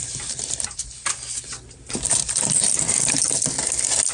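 Handling noise of two watches on stainless steel link bracelets being picked up: a few small clicks at first, then from about two seconds in the bracelets rattle and clink while fingers rustle against them.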